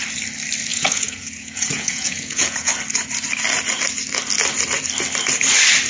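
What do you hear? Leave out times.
Fillet knife cutting through the flesh of a large blue catfish as the fillet is peeled back off the ribs: irregular crackly cutting and tearing strokes, over a steady low hum.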